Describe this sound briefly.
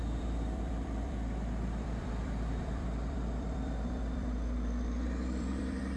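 MÁV Mk45 narrow-gauge diesel-hydraulic locomotive running loudly.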